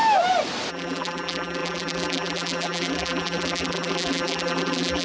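Steady rush of whitewater river rapids far below. A short rising-and-falling pitched call at the very start cuts off about half a second in.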